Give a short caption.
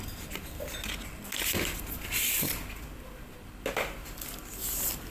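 Paperboard sleeve being slid off a clear plastic screwdriver-bit tube: two brief scraping swishes of card on plastic, with a few sharp clicks and taps as the tube is handled.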